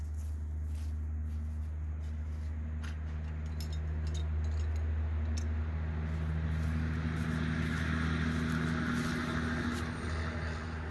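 A steady low engine hum, growing louder with added hiss from about six seconds in and easing again near the end.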